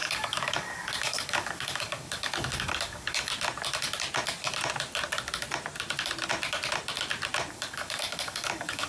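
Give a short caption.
Continuous fast typing on a GMMK Pro mechanical keyboard with lubed Tecsee Kingfisher switches, an aluminium plate, case and PCB foam and PBT keycaps.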